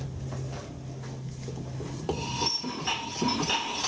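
Small vertical single-cylinder steam engine, fed compressed air, starting up about one and a half seconds in and running with a rhythmic metallic clanking, about three knocks a second. The knock comes from a flywheel that is not yet tightened on its shaft.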